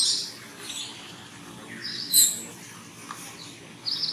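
Short high-pitched animal chirps, about six of them, the loudest near the middle, over a faint steady outdoor hiss.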